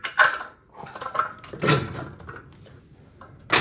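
Knocks and rattles of a metal baby gate and its plastic fittings being handled while pressure bolts are fitted, with louder clatters about half a second in, around two seconds in and near the end.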